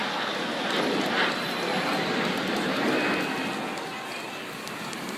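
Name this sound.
jet airliner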